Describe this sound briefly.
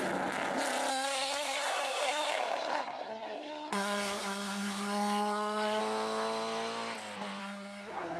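Small historic saloon race cars run hard at high revs up a hill-climb course, one car after another. The engine note holds steady.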